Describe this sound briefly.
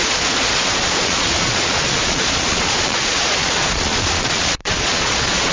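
Loud, heavily distorted static-like noise filling every pitch from deep bass to hiss, a logo soundtrack crushed by effects processing until nothing tonal is left.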